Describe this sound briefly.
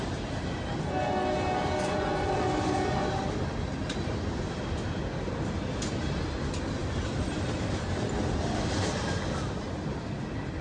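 Freight train of open-top cars rolling through a grade crossing: a steady rumble with wheel clatter.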